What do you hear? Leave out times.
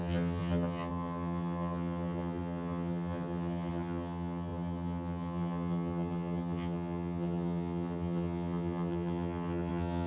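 Heavy rollback tow truck's engine running at a steady speed, a constant low hum with steady overtones.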